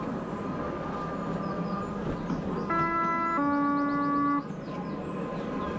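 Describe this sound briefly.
Ride-on miniature railway train running along the track with a steady rumble.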